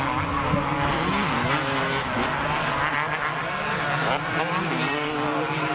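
Several motocross bikes running on the track, their engines revving up and down as they ride and jump. Their pitches overlap and rise and fall continuously.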